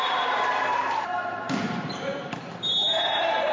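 Players and spectators shouting in a gymnasium during a volleyball match, with a couple of sharp knocks of the ball striking the hardwood floor in the middle.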